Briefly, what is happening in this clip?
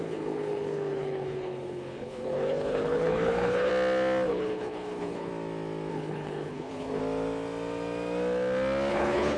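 Yamaha MT-10's crossplane inline-four through an aftermarket Austin Racing exhaust, the bike being ridden: the engine note repeatedly rises and falls, with sudden jumps in pitch at gear changes.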